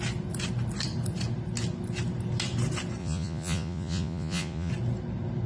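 Hand-held pepper mill being twisted, grinding black peppercorns with a quick irregular run of small crunching clicks, several a second.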